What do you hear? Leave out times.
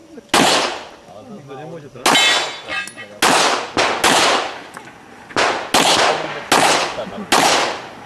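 Pistol gunfire during a practical-shooting stage: about thirty sharp shots, many fired as quick pairs, with short pauses between strings.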